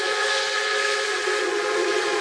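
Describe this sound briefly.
Steam locomotive whistle blowing three long blasts, a chord of several tones.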